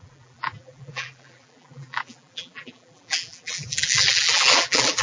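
A few faint taps, then from about three seconds in a dense crinkling and rustling as a foil hockey card pack (Upper Deck Series 2) is opened and its cards are handled.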